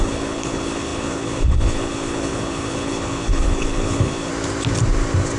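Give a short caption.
Trading cards and packs being handled on a tabletop.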